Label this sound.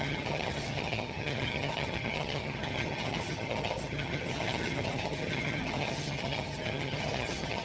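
train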